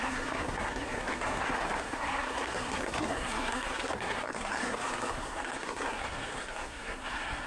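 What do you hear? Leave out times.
Mountain bike rolling over a gravel desert trail: tyres crunching on loose stones and the bike rattling over bumps, with many small knocks.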